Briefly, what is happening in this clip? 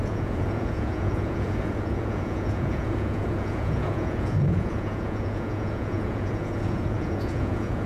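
Loud, steady rumbling noise with a constant low hum beneath it, unchanging throughout, with no speech.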